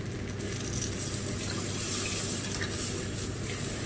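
Milk poured into a hot butter-and-flour roux in a frying pan: faint pouring and splashing, a little louder midway.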